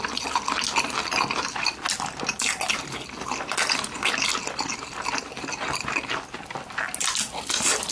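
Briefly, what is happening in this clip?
Close-miked eating sounds of people biting into and chewing sauce-coated fried chicken drumsticks: wet smacking and chewing with frequent sharp clicks and snaps.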